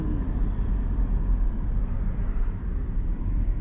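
Steady road noise of a moving car heard from inside the cabin: a constant low rumble with tyre and wind hiss.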